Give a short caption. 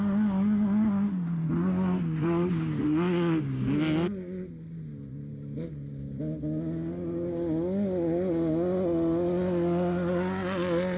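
Off-road race buggy engines running at high revs, the pitch wavering up and down continually.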